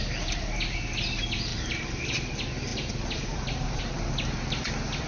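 Small birds chirping repeatedly in short calls over low, steady outdoor background noise, with a single sharp click about four and a half seconds in.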